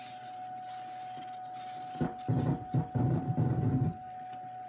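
A 16mm film's optical soundtrack played back through a homemade laser-and-photocell sound head, preamp, amplifier and speakers. The reproduced recording comes in as irregular low bursts about two and a half seconds in and once more near the end, over a steady high tone, at a quality below what the head gives in the room.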